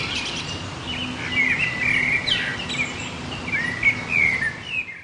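Several birds chirping and singing over a steady outdoor background hiss, fading out near the end.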